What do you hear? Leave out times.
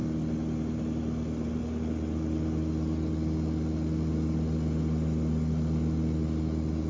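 Propeller plane's engines and propellers droning steadily, heard from inside the cabin.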